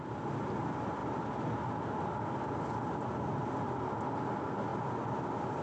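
Steady road and engine noise heard inside a car cruising on a highway, with a faint steady hum above it.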